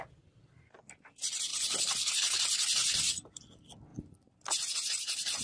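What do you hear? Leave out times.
A brush scrubbing rust off a wet, rust-pitted steel sword blade fresh from a rust-remover soak, in two loud scratchy bouts.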